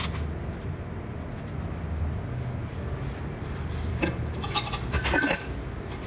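Metal mop handle and plastic fittings knocking on a hard tabletop while a twist mop is put together: a few sharp clicks and clatters, with a quick rattling cluster a little past the middle, over a low steady rumble.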